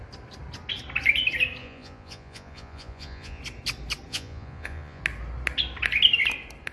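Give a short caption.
White-eared bulbul singing.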